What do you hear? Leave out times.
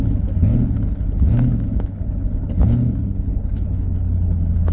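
A 2001 Mustang GT's 4.6-litre V8 with the cat-back exhaust removed, heard from inside the cabin while driving.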